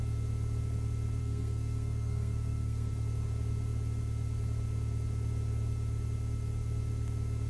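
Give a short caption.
Lycoming IO-360 four-cylinder engine of a 1967 Mooney M-20F idling steadily while it warms up, heard inside the cockpit as a constant low drone.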